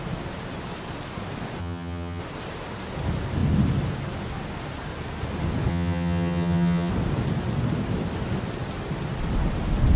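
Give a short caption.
Steady rain falling, with rolls of thunder rumbling several times.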